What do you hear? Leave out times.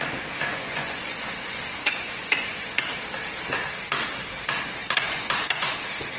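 Wooden mallet tapping the handle of a wood-carving chisel, driving the blade into a wooden panel.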